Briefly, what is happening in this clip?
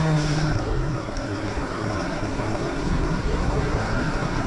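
Electric bike riding on pavement: wind rumble on the microphone and tyre noise.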